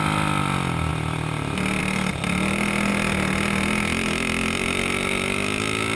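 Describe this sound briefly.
Dirt kart engine running hard, its pitch climbing and dropping again and again as the throttle is opened and eased.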